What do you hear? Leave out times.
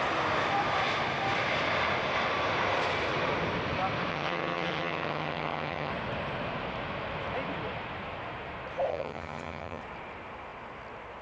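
Turbofan engines of a British Airways Airbus A321-231 climbing out after take-off and passing over, with a high whine in the engine noise.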